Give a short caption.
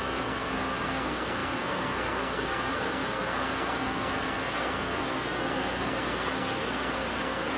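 Diesel railcar idling while it stands still: a steady engine and air-conditioning hum with one constant low tone.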